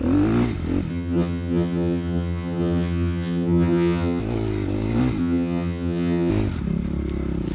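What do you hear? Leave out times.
Dirt bike engine revving up and down as the bike is ridden off-road, its pitch rising and falling with each throttle blip and gear change, with occasional knocks and rattles from the bike over rough ground.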